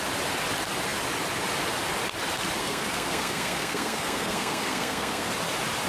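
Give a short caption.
Small waterfall cascading over rocks into a stream: a steady rush of water.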